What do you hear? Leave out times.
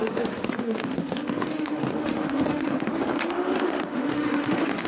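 Heavy rain, with raindrops hitting close to the microphone as many sharp irregular ticks over a steady hiss.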